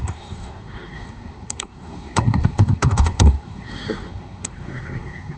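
Computer keyboard typing in several short bursts of key clicks, with pauses between them.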